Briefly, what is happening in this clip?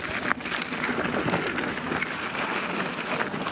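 Mountain bike rolling down a rocky dirt trail: tyres crunching over gravel and loose stones, with many small clicks and rattles.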